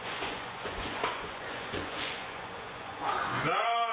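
Grappling noise: gi fabric rubbing and bodies shifting on the mats, with a few short knocks about one and two seconds in. A man's voice comes in near the end.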